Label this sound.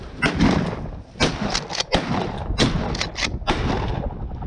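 shotgun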